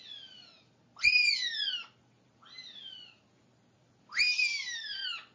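African grey parrot giving a series of five high, whistle-like calls about a second apart, each sliding down in pitch; the second and fourth are the loudest.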